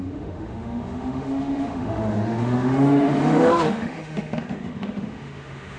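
Lamborghini Huracán's V10 engine accelerating past, rising in pitch and getting louder until it is closest about three and a half seconds in, then dropping in pitch as it moves away. A smaller car's engine follows, running steadily.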